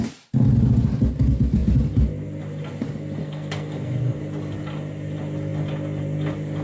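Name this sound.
washing machine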